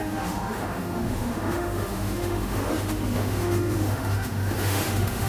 Ruppichteroth, inside supermarket
recorded july 1st, 2008.
project: "hasenbrot - a private sound diary"